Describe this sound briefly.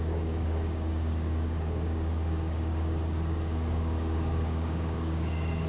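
Cessna 172's piston engine and propeller at full throttle for takeoff and climb, heard inside the cabin as a loud, steady drone with a strong low hum.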